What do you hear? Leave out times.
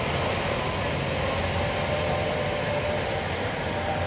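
Diesel engines of SHANTUI crawler bulldozers running and changing pitch under load as they push dirt.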